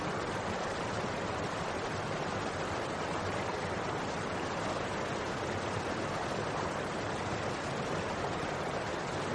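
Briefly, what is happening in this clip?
Fountain water pouring in a steady column from the spout of a giant hanging-teapot sculpture and splashing into the basin below: an even, continuous rush.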